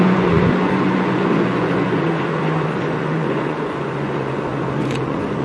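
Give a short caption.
Panasonic FV-40AFU 16-inch industrial exhaust fan spinning, with the rush of air from its blades and a motor hum. Both fade steadily and the hum sinks slightly in pitch as the fan slows.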